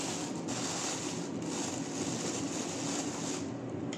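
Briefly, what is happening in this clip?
Plastic bags rustling and crinkling in repeated spells as seafood and vegetables are handled and packed into them, over a steady background hum.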